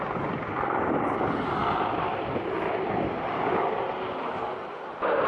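AH-64 Apache attack helicopter flying a display, its rotor and engines heard as a steady noise that rises and falls as it manoeuvres. Near the end the sound cuts abruptly to a louder, steadier rushing noise.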